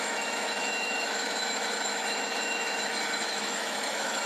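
Lathe running at high spindle speed: a steady mechanical whir from the headstock gearing with several steady high whining tones over it, loud enough to trip the panel's overload warning.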